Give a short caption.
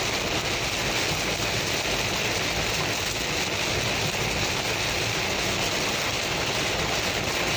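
Heavy rain beating on a moving car's windscreen and roof, heard from inside the cabin, mixed with the steady hiss of tyres on the wet road. An even, unbroken wash of noise.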